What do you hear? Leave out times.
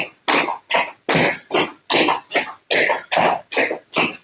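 Bare feet striking foam floor mats while jogging in place with knees raised.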